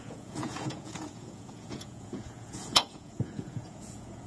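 Scattered clicks and knocks of hands working at a boat's outboard to free a rope tangled in it, with one sharp knock about three seconds in followed by a few lighter ticks.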